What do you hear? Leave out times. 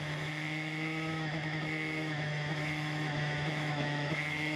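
Aprilia RS125 single-cylinder two-stroke engine, fitted with an HTM Racing 144cc kit, revving hard on track. Its pitch climbs under acceleration and sinks through corners, with several abrupt drops at gear changes.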